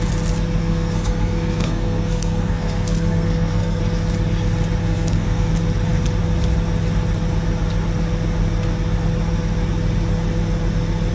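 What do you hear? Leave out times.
Microwave oven running.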